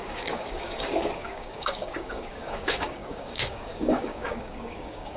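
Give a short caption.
Seawater sloshing and gurgling in the gaps between concrete tetrapods. Over it come a few sharp clicks.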